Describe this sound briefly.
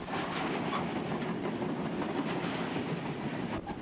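Freight trains passing close at speed: steady rumble and clatter of wagon wheels on the rails.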